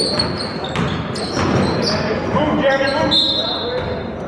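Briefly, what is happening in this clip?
Live basketball game in a school gym: the ball bouncing on the hardwood floor, sneakers squeaking, and players' and spectators' voices, with the echo of a large hall.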